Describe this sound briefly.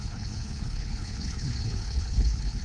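Steady low rumble of an idling vehicle engine.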